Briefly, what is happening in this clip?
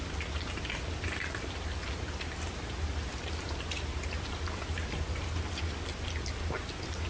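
Several cats eating homemade raw food from plates: scattered small wet chewing and licking clicks over a low steady hum.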